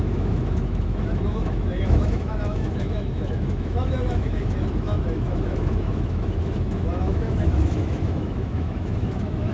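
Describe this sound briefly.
Steady engine and road rumble inside a heavy vehicle's cab while it drives.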